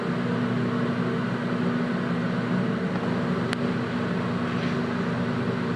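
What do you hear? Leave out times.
Inside a stationary Hitachi Rail tram: the on-board equipment hums steadily, with several steady tones over an even background noise.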